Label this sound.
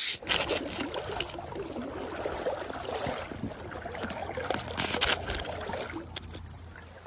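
stream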